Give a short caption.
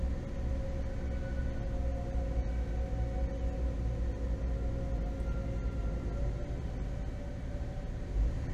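A trawler yacht's twin inboard engines running steadily at slow cruising speed: a low rumble, with a thin higher tone above it that drifts slightly in pitch.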